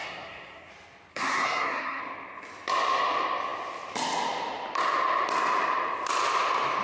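Pickleball rally: sharp pocks of paddles and the hard plastic ball, about seven hits, a second or so apart with two close together near the middle. Each one rings on in the echo of a large sports hall.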